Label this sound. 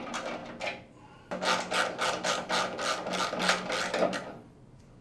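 ratchet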